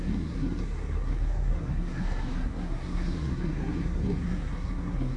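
Sport-fishing boat's engines rumbling steadily under rushing water at the stern, with wind buffeting the microphone.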